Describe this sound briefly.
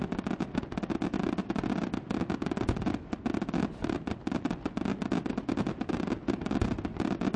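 Fireworks going off in a dense, unbroken barrage of many bangs and crackles.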